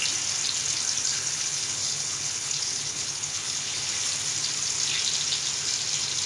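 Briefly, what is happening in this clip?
Marinated chicken drumsticks sizzling as they fry in hot oil in a pan.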